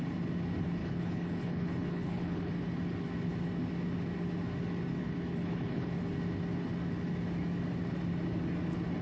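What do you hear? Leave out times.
Cabin noise of a twin-engine jet airliner heard from a window seat beside the wing.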